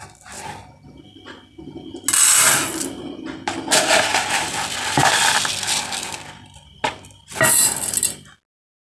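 Uncooked rice grains poured from a plastic measuring cup into a rice cooker's inner pot, in about three separate pours, each a brief hissing patter of grains landing on the pot.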